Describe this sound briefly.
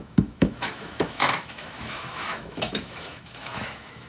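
Scattered light clicks and knocks of hands handling tools and parts at a workbench: a paintball high-pressure regulator body set down on a rubber mat and a strap wrench being got out.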